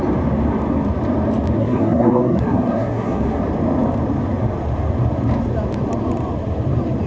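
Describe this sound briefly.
Street ambience of indistinct voices over a steady low rumble.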